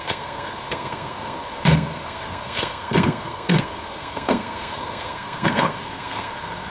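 Gear being handled on an aluminium storage box: the lid shut, then a portable power station and a metal flashlight set down on it, giving a handful of separate sharp knocks and dull thuds, the first about one and a half seconds in and among the loudest.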